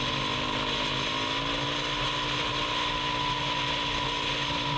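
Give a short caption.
Dirt bike engine running under way over rushing wind and road noise.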